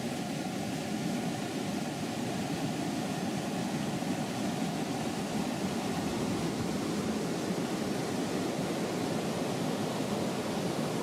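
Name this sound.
river rapids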